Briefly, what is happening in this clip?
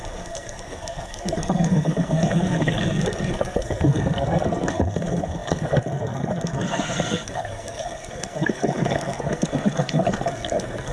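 Scuba diver breathing through a regulator underwater.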